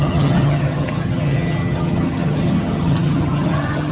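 A motor engine running close by, a low drone that shifts in pitch a few times, with voices of passers-by underneath.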